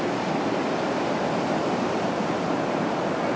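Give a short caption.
Small, ankle-to-shin-high ocean surf breaking and washing up the sand in glassy, windless conditions.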